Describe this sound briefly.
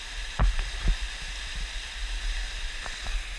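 Steady rushing noise with a low rumble, over which a handful of sharp clicks and knocks sound.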